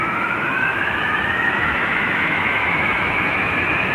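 Jet airliner engines spooling up: a whine rises steadily in pitch over a broad rush of engine noise, which slowly grows louder.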